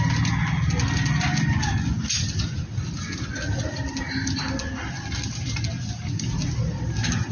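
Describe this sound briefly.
Budgerigars chirping and chattering while they feed, over a low cooing.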